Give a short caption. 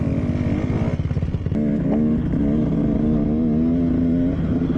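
KTM 150 two-stroke dirt bike engine revving hard, its pitch rising and falling again and again as the throttle is opened and closed.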